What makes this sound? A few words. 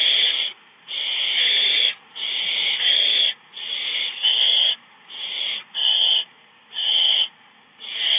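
barn owl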